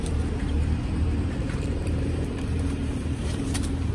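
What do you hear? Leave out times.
A steady low hum runs through, with scattered light clicks and rustles as young macaques handle a small metal lid among dry leaves.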